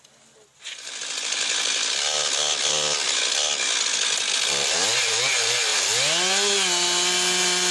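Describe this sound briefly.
Chainsaw on an Alaskan chainsaw mill, fitted with a ripping chain, ripping a Douglas fir log lengthwise.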